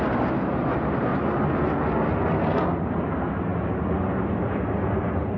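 Military aircraft flying past overhead: loud, rumbling engine noise that grows duller and a little quieter about halfway through as it moves away.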